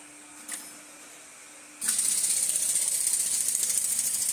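Power tool running with a fast, high rattle for about three seconds, cutting in sharply about two seconds in; before it, a steady low hum.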